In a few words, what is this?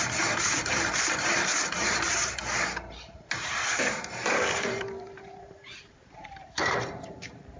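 grill brush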